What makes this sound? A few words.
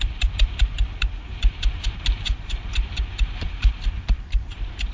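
knocking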